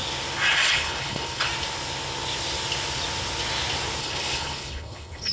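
Feed being pushed along a cattle barn's feed alley with a long-handled tool: one scraping swish about half a second in, with a few light knocks, over a steady machine hum. Near the end a short, falling bird chirp.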